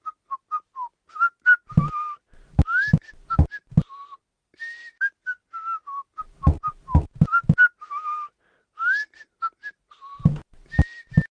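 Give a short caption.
A person whistling a tune in short notes, some sliding up or down, mixed with scattered low thumps.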